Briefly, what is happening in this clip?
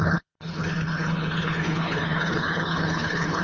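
Heavy vehicle engine running steadily with an even drone.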